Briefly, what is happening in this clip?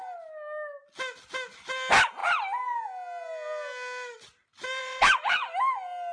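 Small white long-haired dog howling along ('singing'): a string of long howls, many sliding down in pitch, mixed with yips and short barks.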